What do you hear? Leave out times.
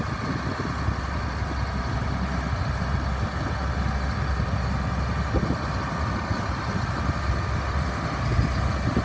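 Case IH 7110 tractor's six-cylinder diesel engine running as the tractor drives slowly forward.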